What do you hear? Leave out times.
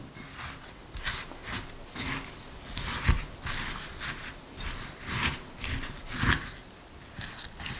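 Silicone spatula stirring sugar-coated kiwi chunks in a glass bowl: a series of gritty, wet, crunchy scraping strokes.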